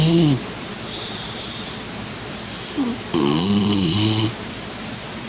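Beagle snoring loudly in deep sleep: two long pitched snores about three seconds apart, the first ending about half a second in, the second lasting about a second, with faint breathing between.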